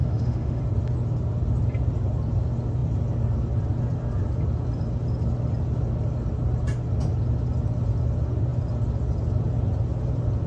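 Steady low hum over a background hiss, with a single faint click about six and a half seconds in.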